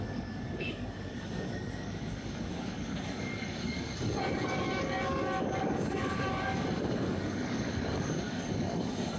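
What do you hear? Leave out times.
Freight wagons rolling slowly past with a steady rumble and thin, high wheel squeal.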